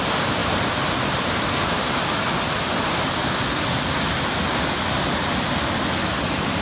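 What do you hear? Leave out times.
Rushing, churning floodwater in a swollen creek.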